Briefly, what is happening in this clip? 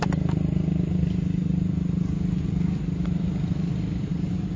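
An engine running steadily, a constant low drone that does not rise or fall, with a few faint clicks over it.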